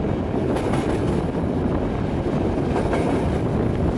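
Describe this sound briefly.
Passenger train running, heard from beside an open carriage window: a steady rumble of wheels on rail mixed with wind.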